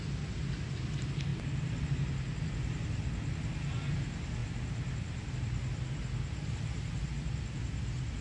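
A steady low rumble of background noise, with a faint click about a second in.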